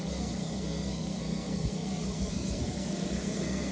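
A steady low mechanical rumble and hum.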